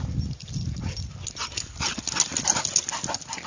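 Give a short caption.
Dogs on a walk: irregular scuffing and tapping of steps on a paved path, with muffled low thumps and occasional short dog sounds.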